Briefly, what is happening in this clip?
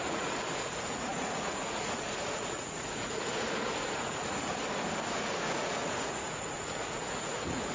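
Sea waves about a metre high breaking and washing onto the beach.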